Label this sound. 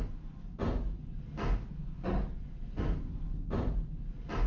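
door knock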